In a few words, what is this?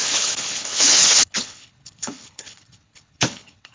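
brush clearing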